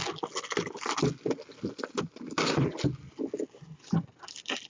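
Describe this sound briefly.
Plastic shrink wrap being torn and peeled off a cardboard box, in irregular crinkling rips and rustles with longer tearing stretches a few times.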